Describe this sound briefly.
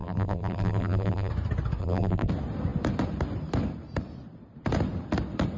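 Fireworks display: aerial shells and comets going off in a rapid string of sharp bangs and cracks over a low rumble.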